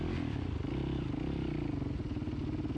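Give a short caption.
A dirt bike's engine runs as it is ridden slowly along a rough trail.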